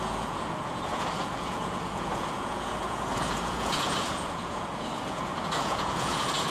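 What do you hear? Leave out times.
Cabin noise inside a Scania NewOmnicity city bus under way: a steady rumble of engine and road.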